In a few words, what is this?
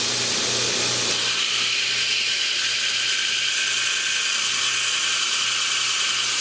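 belt grinder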